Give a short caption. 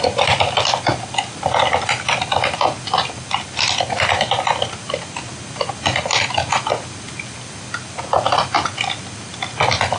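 Typing on a computer keyboard: runs of quick keystrokes broken by short pauses.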